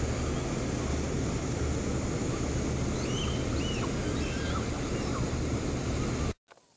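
A steady low rumbling noise with a few small bird chirps about three to four seconds in. It cuts off abruptly about a second before the end, leaving a quiet stretch.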